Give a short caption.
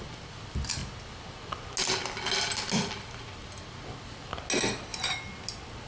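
Metal kitchen tongs clinking against a glass bowl and the ice cubes in it as tomatoes are lifted out of ice water: a handful of separate sharp clinks and knocks.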